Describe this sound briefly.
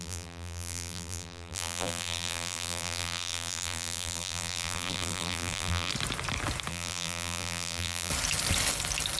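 Food sizzling in hot oil across several cooking shots.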